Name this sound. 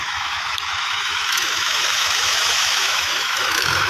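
tractor engine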